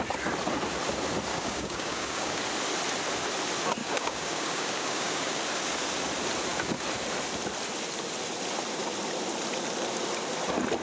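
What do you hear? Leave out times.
Rushing river rapids around the bow of a Feel Free Moken 10 sit-on-top kayak, a steady loud wash with water splashing over the deck. There are a few brief sharp splashes or knocks scattered through.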